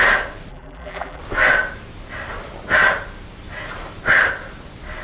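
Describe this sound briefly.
A woman's sharp, forceful breaths under exertion during an ab exercise, one with each rep.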